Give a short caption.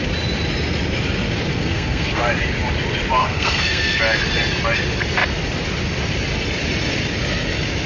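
Freight train of tank cars rolling slowly past: a steady, loud low rumble of wheels on rail.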